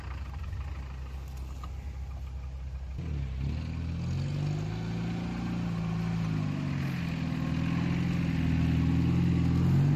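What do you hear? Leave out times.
Off-road 4x4's engine revving up and down repeatedly as it works over rough ground.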